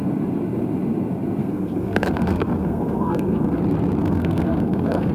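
Boeing 737-300 touching down, heard from the cabin over the wing: a loud, steady rumble of its CFM56 turbofans and rushing air, with a few sharp knocks about two seconds in as the main wheels meet the runway and the ground spoilers deploy. The rumble then grows a little heavier as the jet rolls out on the runway.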